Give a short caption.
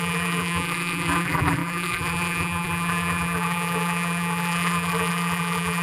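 Twin-carburettor V8 held at high revs through a burnout, heard from a camera mounted on the car just behind the engine. The pitch stays steady.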